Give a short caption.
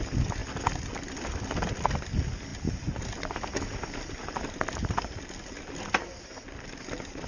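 Mountain bike rolling downhill over loose gravel and rock: tyres crunching and the bike rattling, with many irregular knocks and clicks over a low rumble.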